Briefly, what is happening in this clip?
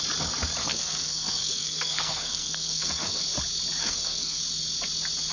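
A steady high-pitched chorus of insects, with irregular splashing and lapping of water from a Boston terrier paddling through a pool.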